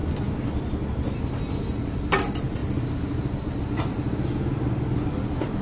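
Steady low rumble of a busy street stall, with one sharp metallic clink about one and a half seconds in and a couple of lighter clicks later: utensils knocking against the steel counter and trays as shawarma wraps are filled.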